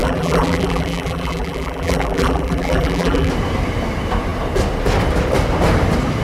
A freight train rolling through Fremantle. The track has sprinklers that spray the tracks. My best guess is this is to minimise screetching as the train goes around this bend, as the buildings opposite are residential.
Fremantle WA, Australia, 27 October 2017, 18:10